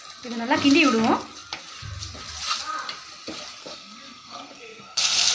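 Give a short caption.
Chicken pieces sizzling in hot oil and onions in an aluminium pressure cooker, stirred and scraped with a wooden spatula.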